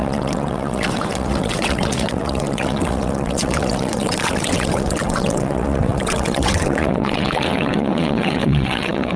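Water lapping and splashing around a kayak as a hooked fish is reeled alongside and lifted aboard, with scattered small clicks and splashes, a sharp knock about six and a half seconds in and a louder thump near the end.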